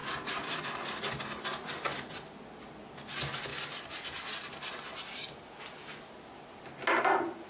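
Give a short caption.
A knife blade scraping around the inside of a stainless steel adjustable cake ring, rubbing against the metal in a run of scraping strokes with short pauses, to loosen the set apple filling from the ring.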